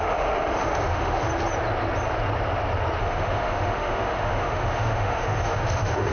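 DR class 118 (V 180) diesel-hydraulic locomotive running steadily with a low engine drone as it rolls slowly toward the listener at the head of a timber train. Small birds chirp briefly a few times.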